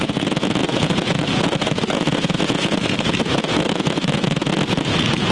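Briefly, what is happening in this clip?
Ground fireworks going off at close range: fountains and rapid-firing cakes making a loud, dense, unbroken roar full of fine crackling, with no single big bang standing out.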